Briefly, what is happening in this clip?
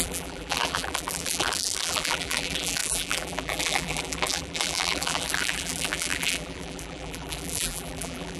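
Sticky pads being peeled off their backing sheet and pressed onto die-cut card pieces: irregular crinkling and rustling of paper with quick, sharp little clicks.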